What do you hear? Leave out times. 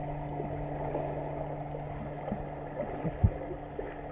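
Muffled underwater pool sound: swimmers' water noise with a steady low hum, and a few sharp knocks.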